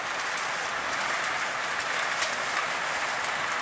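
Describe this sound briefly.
Heavy rain falling steadily on wet ground and puddles: a dense, even hiss with scattered sharp ticks of individual drops landing close by.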